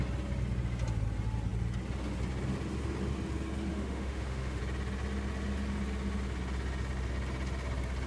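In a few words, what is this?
jeep engine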